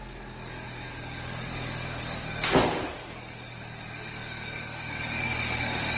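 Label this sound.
car engine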